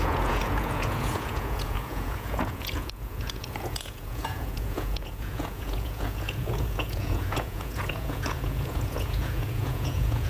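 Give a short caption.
Close-miked chewing of a mouthful of rice and shrimp stir-fried with holy basil, full of small wet clicks and smacks. Now and then a spoon and fork work through the food on the plate.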